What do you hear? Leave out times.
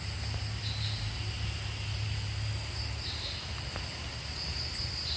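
Insects chirping in a steady high-pitched band that swells in a few louder stretches, over a steady low rumble.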